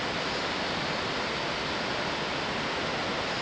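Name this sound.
waterfall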